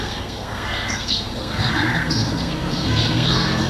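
Birds chirping and calling, short scattered calls over a low steady hum.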